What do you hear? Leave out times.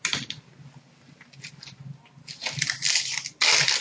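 Foil hockey card packs being torn open and crinkled, with cards shuffled in the hands.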